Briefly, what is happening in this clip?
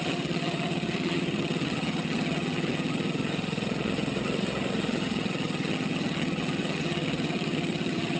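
Small youth snowmobile's engine running steadily, heard close up, with an even, rapid firing pulse and a nearly constant pitch.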